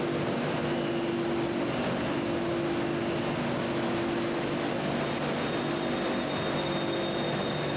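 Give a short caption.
BTS Skytrain electric train standing at an elevated platform, its onboard equipment humming steadily.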